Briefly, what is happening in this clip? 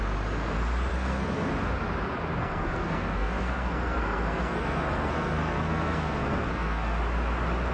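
Distant jet roar of a climbing Boeing 777-300ER's twin GE90-115B turbofans: a steady, loud rumble with a slowly swelling deep low end.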